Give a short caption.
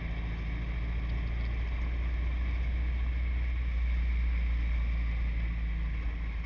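A 1929 Ford Model A coupe's four-cylinder engine with twin Stromberg carburettors runs steadily under way, heard from inside the cabin along with road and wind noise.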